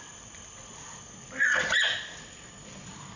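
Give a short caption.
Male alpacas screaming while fighting.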